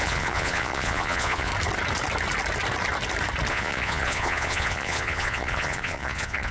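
Audience applauding, many people clapping steadily, stopping abruptly near the end.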